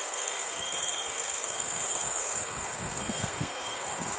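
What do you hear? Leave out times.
Distant diesel multiple unit sounding its horn as it departs.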